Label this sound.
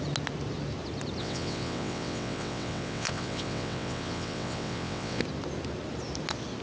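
rain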